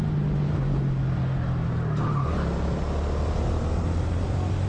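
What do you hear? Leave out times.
VT250 rental kart's engine heard onboard, its note climbing in pitch under acceleration and dropping back several times as it slows for corners, with a haze of wind and road noise.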